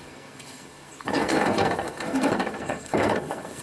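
Ratchet wrench clicking in two spells while snugging the mounting bolts of a starter fitted to a 4A032 engine, the first spell about a second in and lasting over a second, the second shorter near the end.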